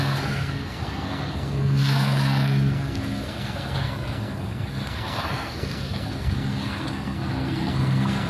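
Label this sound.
waves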